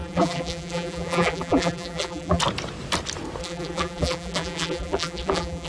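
Wet shredded wild garlic and cabbage squishing and crackling as bare hands squeeze and press it down in a plastic tub, in irregular soft crunches. The vegetables are being packed down under their brine for pickling.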